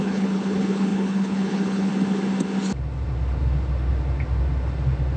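Steady hum in the cabin of a VW Crafter van with its engine idling. About two and a half seconds in it changes abruptly to a deeper, steady low rumble.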